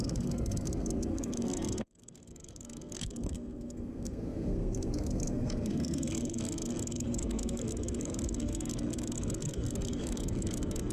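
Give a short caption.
Boat engine running steadily.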